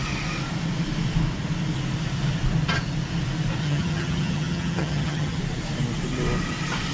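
Steam locomotive giving off a steady low rumble, with a few short sharp knocks about two and a half, four and a half and six and a half seconds in.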